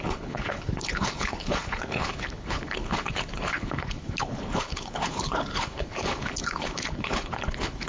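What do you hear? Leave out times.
Close-miked biting and chewing of Black Sapphire grapes, seedless and eaten with the skin on, heard as a dense, continuous run of small wet mouth clicks.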